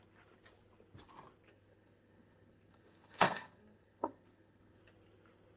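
Mouth sounds of a man chewing a cheeseburger: small wet clicks and smacks, with one loud, sharp sound about three and a half seconds in and a smaller click just under a second later. A faint steady hum runs underneath.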